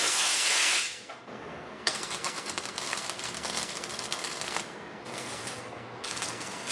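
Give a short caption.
Arc welding on a steel roll cage inside a car: several runs of crackling sizzle that start and stop.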